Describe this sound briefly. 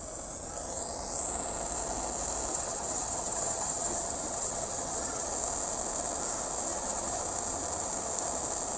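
Steady hiss of a handheld gas torch flame heating brass wire joints for silver soldering.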